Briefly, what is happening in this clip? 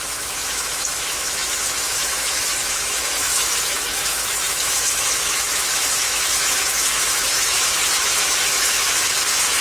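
Oily spiced yogurt and tomato sauce sizzling in a pot on high heat as it comes up toward the boil.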